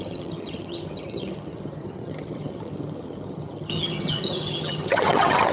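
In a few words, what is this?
fish splashing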